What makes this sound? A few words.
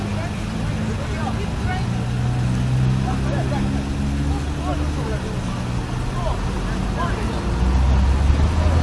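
tow truck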